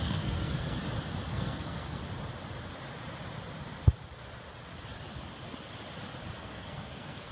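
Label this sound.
ocean surf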